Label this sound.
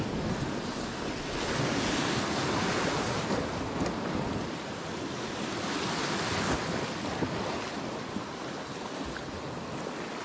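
ocean waves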